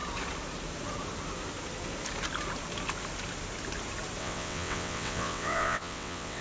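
Water trickling and splashing in a metal basin, with small clicks as spiders are rinsed by hand, and birds chirping faintly.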